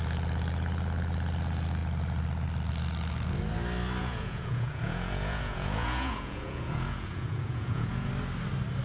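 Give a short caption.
Swapped-in LS6 V8 in a Nissan Patrol revving hard.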